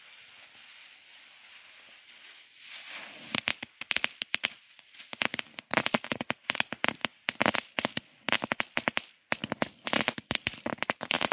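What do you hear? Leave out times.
Children's jumping-frog firecracker (žabák) going off.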